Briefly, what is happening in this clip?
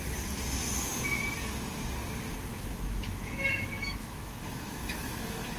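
Street traffic: a steady low rumble of cars, vans and a motorcycle driving past, with a few short high chirps on top.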